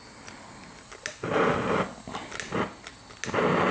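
Hand-held propane torch being lit with a spark striker without catching: gas hisses from the open valve in two spells, with sharp clicks of the striker about a second in and twice more later.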